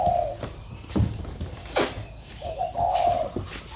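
Spotted doves cooing: one drawn-out coo at the start and another about two and a half seconds in. Two sharp knocks come in between, the first the loudest sound.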